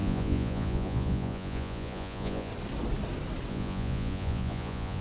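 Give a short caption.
Low, uneven rumbling background noise with a faint hiss over it, and no speech.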